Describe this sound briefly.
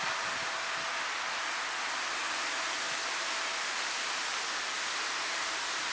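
Steady hiss of rain falling on the tracks and platform, even throughout.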